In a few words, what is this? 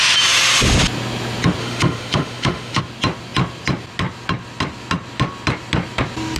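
angle grinder and hammer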